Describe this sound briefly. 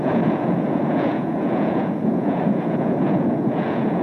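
Explosive eruption of Hekla volcano on a 1947 archival film soundtrack.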